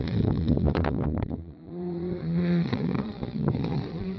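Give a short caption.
Skoda Fabia R5 rally car's turbocharged four-cylinder engine at racing speed.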